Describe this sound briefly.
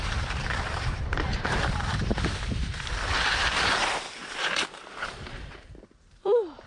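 Skis sliding and scraping through snow.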